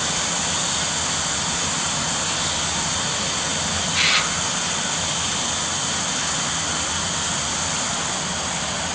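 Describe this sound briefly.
Steady high-pitched insect chirring.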